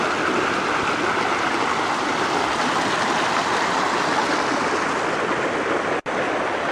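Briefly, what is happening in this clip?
Water rushing steadily over rocks where a small stream spills into a flooded taro patch.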